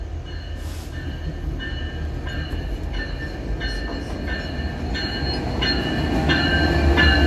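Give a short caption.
Freight train hauled by diesel-electric locomotives (an EMD SD70, a GE Dash-9 C44 and a GE C36-7) approaching and passing.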